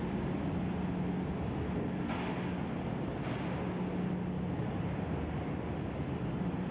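Sugar mill centrifuge machinery running: a loud, steady mechanical noise over a constant low hum, with two brief higher surges about two and a half and three and a half seconds in.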